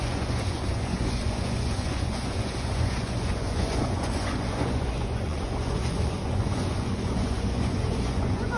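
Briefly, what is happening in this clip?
Wind buffeting the microphone over the steady rush of water along the hull of a moving boat.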